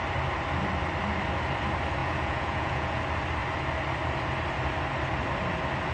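Kyoto Tango Railway KTR8000 diesel railcar standing with its engines idling: a steady low running sound with a constant hum over it.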